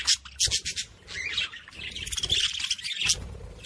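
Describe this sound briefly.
Budgerigar warbling: a busy, continuous stream of high chirps, chatter and squeaks with brief pauses.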